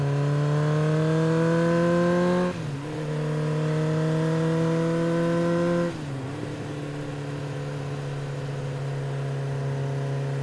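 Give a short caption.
Sport motorcycle engine accelerating through the gears.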